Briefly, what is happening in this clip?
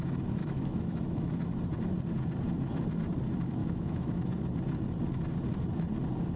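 Steady low cabin rumble inside a Boeing 777-300ER airliner in descent, the mix of airflow over the fuselage and engine noise heard at a window seat, even throughout with no changes.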